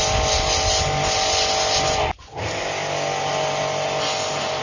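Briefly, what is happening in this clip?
Cazar KS-CW140 2400-watt electric pressure washer running, its motor giving a steady whine under the hiss of the high-pressure water jet blasting into a brick.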